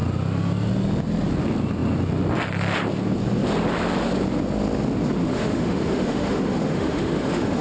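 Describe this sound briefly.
Honda ST1100 Pan European's V4 engine at low revs.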